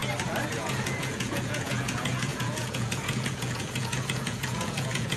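Working model stationary engines running together, with a fast, even clicking that keeps up throughout, over a steady low hum.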